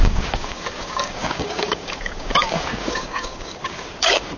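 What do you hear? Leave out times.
Small clicks and scrapes of gear being handled.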